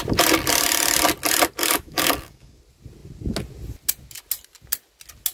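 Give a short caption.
Ratchet strap being tightened by hand.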